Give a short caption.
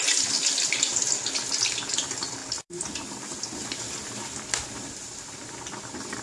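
Small urad dal bondas deep-frying in hot oil in an iron kadai.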